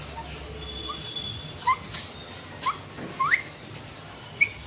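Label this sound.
parakeet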